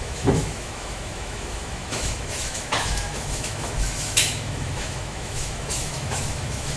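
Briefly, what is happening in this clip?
Scattered light knocks and clicks of a person moving about a tiled room.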